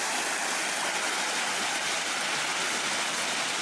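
Steady rushing of flowing river water, an even hiss with no breaks, from the Loue river.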